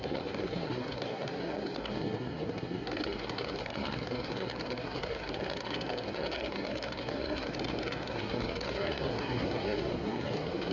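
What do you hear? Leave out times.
Buell 1125R motorcycle's V-twin engine running steadily under way, mixed with wind and road noise.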